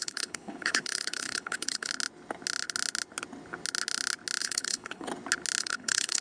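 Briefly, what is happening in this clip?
Chef's knife slicing mushrooms on a wooden cutting board.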